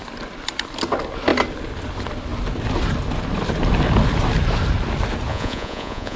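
Mountain bike riding over a grassy trail: wind buffeting the microphone and tyres rolling over rough ground, with a few sharp clicks and rattles from the bike about half a second in. The rumbling wind noise swells through the middle.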